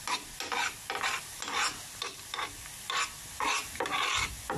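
A spoon stirring and scraping through coconut curds frying in bubbling coconut oil in a metal pan, about two strokes a second over a steady sizzle. This is latik being made: coconut milk cooked down until the curds separate from the oil and brown.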